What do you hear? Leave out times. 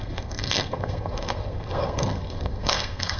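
Crisp pani puri (golgappa) shells crunching as they are cracked open and bitten and chewed, in many scattered sharp crackles.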